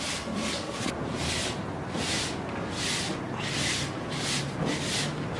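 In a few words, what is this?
broom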